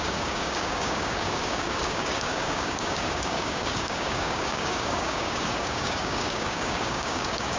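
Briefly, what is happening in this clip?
Steady rain falling, an even hiss dotted with many small, sharp drop ticks.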